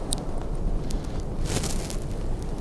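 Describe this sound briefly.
Camouflage clothing rustling and scraping against a clip-on microphone as the wearer turns in a tree stand: several brief rustles.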